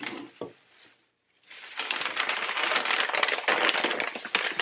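Rummaging through a pile of purchased items: after a short pause, a dense clatter of clicks and rattles starts about two seconds in as the objects are handled and shifted.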